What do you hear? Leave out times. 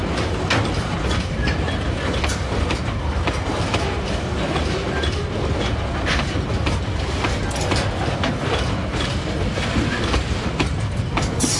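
Container flat wagons of a freight train rolling slowly past, a steady low rumble with wheels clicking over rail joints.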